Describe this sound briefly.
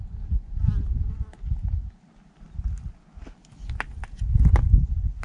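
Gusty wind rumbling on the microphone, with scattered crunches and clicks of footsteps on dry twigs and dirt.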